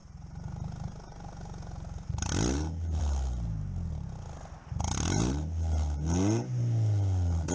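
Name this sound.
car exhaust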